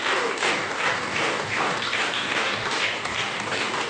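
A small seated group applauding with steady hand clapping.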